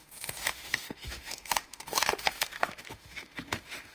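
Clear plastic blister of a Hot Wheels die-cast car's card pack being pried and torn off its cardboard backing: a rapid, irregular run of sharp crackles and pops.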